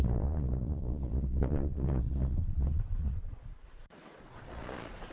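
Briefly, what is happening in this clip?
Strong wind buffeting the action camera's microphone in a loud low rumble, with irregular crunching boot steps in snow.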